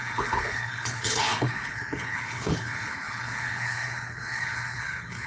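Crows cawing over a steady chatter of many birds gathering to roost for the evening, with a sharp tap near the middle.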